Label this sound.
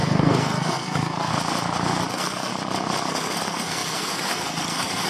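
motorcycle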